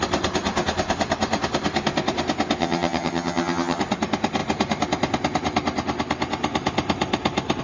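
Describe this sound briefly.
Hydraulic breaker hammer on an excavator pounding the stone of an arch bridge: a long run of fast, machine-like blows, broken by two short pauses.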